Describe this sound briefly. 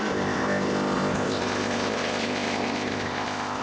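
OS FS-120 Surpass III four-stroke glow engine running on new bearings in a radio-controlled Yak 54 model airplane in flight.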